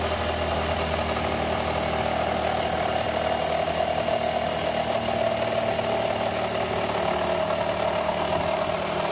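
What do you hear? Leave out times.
Meec 18 V battery-powered reciprocating saw, fitted with a new Bosch blade, sawing through a 120 x 45 mm wooden stud.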